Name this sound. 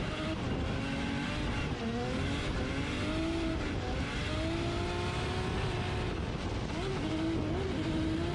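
race car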